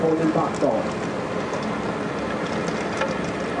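Erkat hydraulic drum cutter on a mini excavator, its two pick-studded drums spinning down into soil: a steady, dense crackle of many small clicks as the picks strike earth and small stones.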